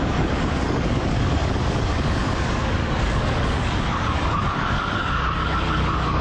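Race kart's engine running at speed, heard onboard with wind rushing over the microphone. About four seconds in, as the kart turns into a bend, a steady high whine joins and the engine note settles into a steadier tone.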